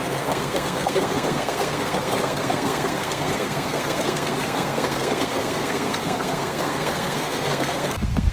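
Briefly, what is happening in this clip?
Mountain stream running over boulders, a steady rush of water.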